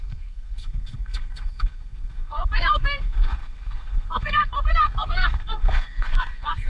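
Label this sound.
horse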